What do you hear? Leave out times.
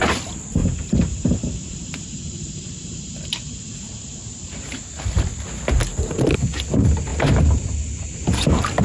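Sit-in kayak being launched off a wooden landing and paddled away: irregular knocks and thumps of the hull and paddle against the boards and boat, with paddle strokes in the water.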